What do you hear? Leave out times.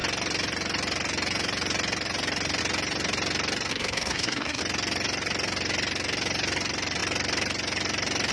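Tow boat's engine running steadily at speed under way, mixed with the rush of water and spray.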